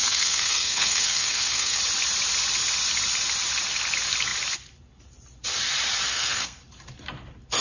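Cheap airbrush spraying thinned latex house paint: a steady hiss of air and paint. It stops twice for about a second, around four and a half and six and a half seconds in, and starts again near the end.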